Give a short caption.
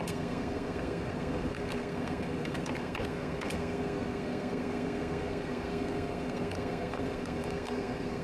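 Slow hunt-and-peck typing on a backlit computer keyboard.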